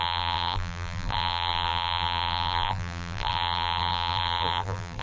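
Telephone ringing signal heard down the line: a buzzing ring in bursts of about a second and a half with half-second gaps, three times. A couple of sharp clicks near the end.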